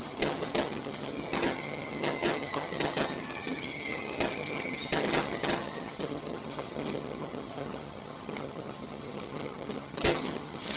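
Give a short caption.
Fireworks going off: many bangs and pops in quick, uneven succession.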